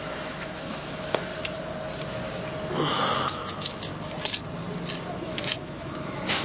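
Light, sharp clicks and taps of a steel tape measure and concealed cabinet hinge hardware being handled against a wooden cabinet door. A brief rustle comes about two and a half seconds in, then a quick run of clicks, over a faint steady hum.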